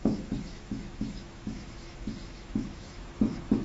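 Marker pen writing on a whiteboard: a run of faint, short strokes as a word is written out.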